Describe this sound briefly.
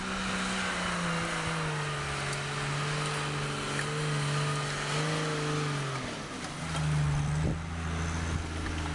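Off-road 4x4 engines revving under load as they climb.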